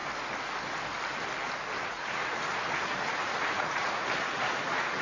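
Applause from a chamber full of parliament members: many hands clapping at once. It swells in at the start and then holds steady.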